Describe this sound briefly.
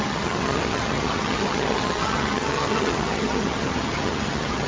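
Buckfast honeybees buzzing at the hive entrance, a wavering hum that swells as single bees fly close past.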